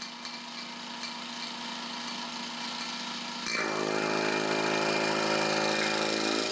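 Electric vacuum pump running steadily, pulling a vacuum on a new refrigerant recovery cylinder. A little past the halfway point there is a brief hiss and the pump's hum gets louder and fuller, then holds steady.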